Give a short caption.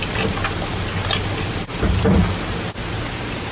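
Small knife slicing a banana.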